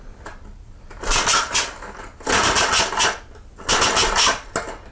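Homemade 3D-printed compressed-air piston engine on a bottle at 40 PSI, flicked over by hand, giving three short bursts of rapid puffing about a second apart instead of running on. The engine is backfiring, which the builder puts down to an over-long piston top holding the ball valve open too far.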